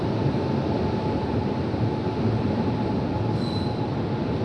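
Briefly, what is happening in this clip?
Indian Railways passenger coach rolling along a platform, heard from its open doorway: a steady rumble of steel wheels on rail with a thin, drawn-out wheel squeal.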